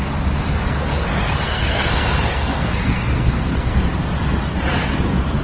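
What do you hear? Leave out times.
Gusty wind buffeting the microphone in a steady low rumble.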